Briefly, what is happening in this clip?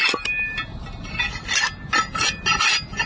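Cleaver blade scraped on a rough stone to sharpen it.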